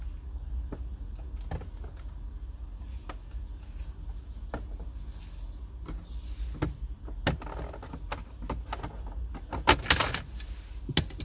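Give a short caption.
Plastic clips of a BMW F30 gear-shifter surround trim clicking and snapping as a plastic pry tool works the trim loose from the centre console.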